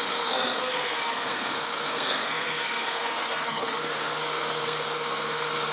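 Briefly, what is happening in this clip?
Lamello Zeta P2 joining machine running.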